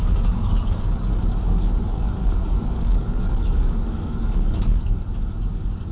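Vehicle engine and road noise heard from inside the cab while driving along a street: a loud, steady low rumble.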